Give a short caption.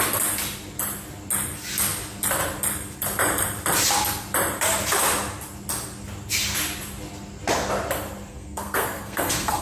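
Table tennis ball clicking sharply and repeatedly off rubber paddles and the table as serves, here backspin serves, are played and returned, many hits at uneven spacing.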